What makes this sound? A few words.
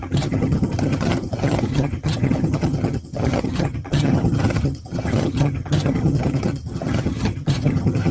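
ABS solenoid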